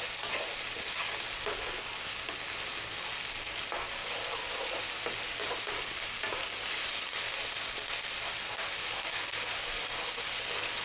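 Chopped red onion with garlic-ginger paste frying on high heat in mustard oil in a nonstick pan: a steady sizzle. A wooden spoon scrapes and taps against the pan now and then as the onion is stirred.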